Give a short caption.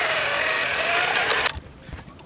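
1/12-scale MN86KS RC crawler's electric motor and gears whirring, the whine rising and falling in pitch with the throttle, while its tyres scrape over dirt and stones with many small clicks.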